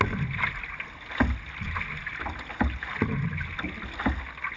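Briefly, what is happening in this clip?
C1 sprint canoe being paddled hard, heard from a camera on the bow.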